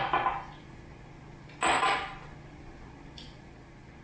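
Two glass whiskey glasses set down on a granite countertop, one after the other: a clink at the start with a couple of small knocks, then a second, sharper clink about two seconds in.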